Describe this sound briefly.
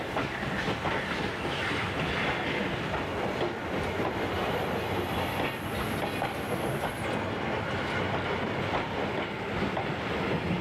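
Passenger coaches rolling slowly past, their wheels clicking and clattering irregularly over the rail joints with a steady rumble underneath.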